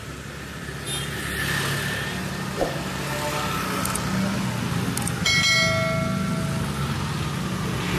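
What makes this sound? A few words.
motor scooter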